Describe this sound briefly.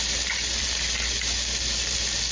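Tomato and pepper sauce sizzling in a frying pan with eggs in it, with scattered sharp clicks of a metal spoon against the pan.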